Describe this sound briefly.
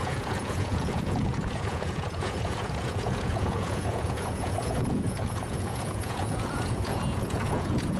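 Hooves of many horses clip-clopping on an asphalt road as a line of horse-drawn covered wagons and riders passes, a continuous overlapping patter of hoof beats.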